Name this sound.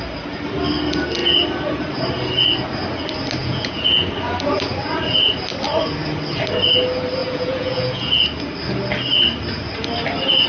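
cricket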